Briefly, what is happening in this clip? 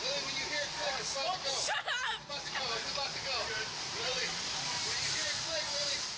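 Indistinct voices talking.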